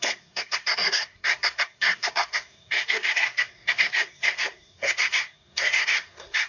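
Spirit box (radio-sweep ghost box) scanning through stations: rapid choppy bursts of static and clipped radio fragments, several a second, with a faint steady high tone behind them.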